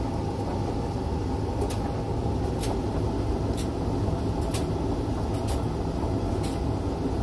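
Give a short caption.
Hoover tumble dryer running a drying cycle: a steady hum from the drum and fan, with scattered light clicks.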